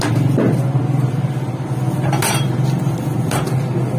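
A few sharp metallic knocks and clinks, the loudest about halfway through, over a steady low machine hum.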